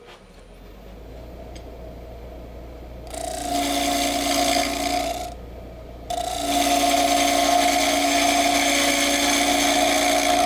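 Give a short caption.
Wood lathe motor coming up to speed with a low hum.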